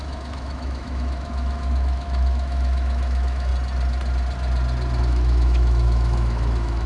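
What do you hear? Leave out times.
The small 657 cc three-cylinder F6A engine of a 1991 Suzuki Carry kei truck idling steadily.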